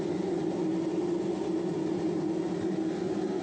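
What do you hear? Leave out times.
Homemade three-burner propane forge running at full heat: the steady rushing noise of three venturi burners, fed through MIG welder tips as gas jets, firing into a firebrick chamber.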